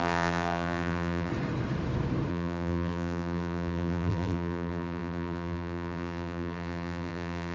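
Steady road and engine noise inside a car's cabin while it drives along a highway.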